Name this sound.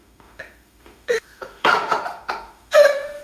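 laughter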